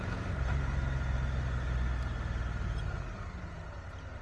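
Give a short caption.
Honda NC750X's parallel-twin engine running under light load.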